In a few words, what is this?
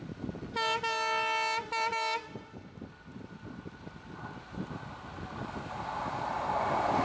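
diesel train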